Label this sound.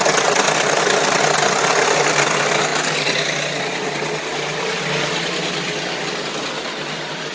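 vibratory tumbler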